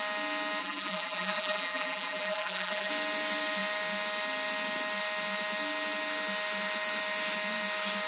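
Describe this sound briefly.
A small electric motor running steadily with a constant buzzing whine. A faint repeating pattern of short low notes sits underneath it.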